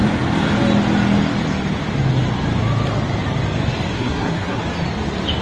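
Steady outdoor background of road traffic with faint voices, and a brief high chirp near the end.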